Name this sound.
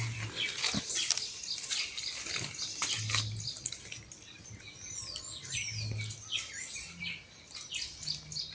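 pig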